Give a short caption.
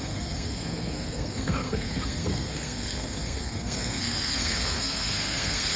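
Momos and vegetables sizzling on a hot iron sizzler plate.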